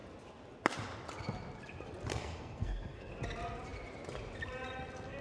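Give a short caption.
Badminton rally: rackets striking a shuttlecock with short sharp cracks, about half a dozen hits at irregular intervals.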